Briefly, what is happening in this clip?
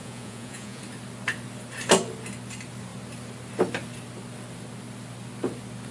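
Irregular metallic clinks and knocks as a car scissor jack and its metal crank handle are handled and fitted under the car.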